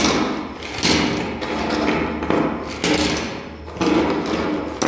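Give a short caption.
Gloved hands rummaging in a plastic bag of plastic flower-shaped beads: the bag crinkles and the plastic pieces click and clatter against each other in irregular runs.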